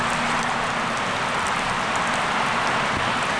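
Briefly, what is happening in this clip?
Steady rush of stream water and rain around the rocks.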